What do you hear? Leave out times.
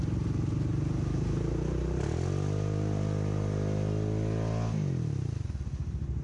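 Honda Rubicon ATV's single-cylinder engine running under load while riding through mud ruts.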